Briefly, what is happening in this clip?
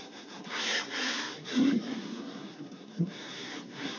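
Steel finishing blade scraping joint compound along a plasterboard joint, in runs of quick rough strokes with pauses between them, while a topcoat is put on the joint.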